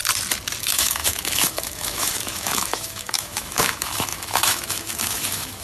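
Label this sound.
shrink-wrap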